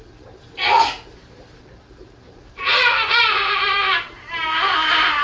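A woman's exaggerated, quavering whimpering wail, in two long drawn-out cries from about two and a half seconds in, after a short breathy grunt about half a second in, as she strains to come down out of a handstand on the pole.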